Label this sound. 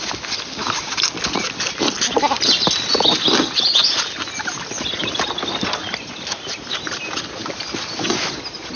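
lamb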